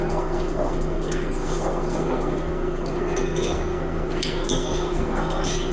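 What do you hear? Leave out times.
Metal forks clinking and scraping against ceramic bowls, with chewing and slurping of spaghetti, over a steady low hum.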